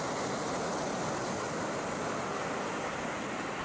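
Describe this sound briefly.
Ocean surf washing on a beach, rising and falling in swells, with wind gusting on the microphone and a few abrupt breaks in the sound.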